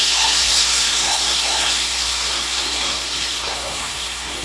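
Blended pepián sauce hitting a pot of hot oil, sizzling steadily as it is poured in and stirred, easing slightly toward the end.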